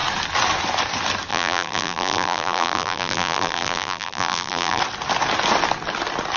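Nilla wafer cookies being crushed by hand inside a plastic zip-top bag: the bag crinkles steadily while the cookies crunch and crackle as they break into crumbs.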